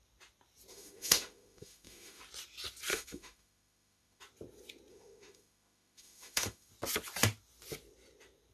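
Cardstock journaling cards handled and swapped by hand: faint paper rustling broken by several sharp taps and clicks, the loudest about a second in and a cluster near seven seconds in.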